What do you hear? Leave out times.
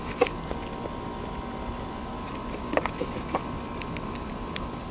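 Paintbrush strokes on a wooden beehive body over a steady background hum.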